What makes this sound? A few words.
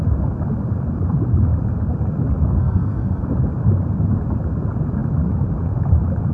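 underwater ambience, pig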